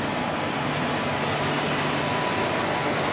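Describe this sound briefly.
WAP-4 electric locomotive departing and passing close by: a steady low hum over the rumble of its wheels on the rails, growing louder as it draws alongside.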